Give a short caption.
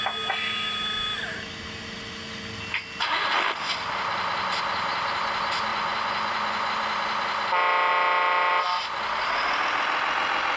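Simulated diesel engine sound from an RC model truck's sound module.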